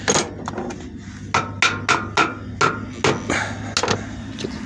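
Truck cab air-conditioning filter being knocked against a hard surface to shake the dust out of it: about ten sharp, irregular knocks over a steady low hum.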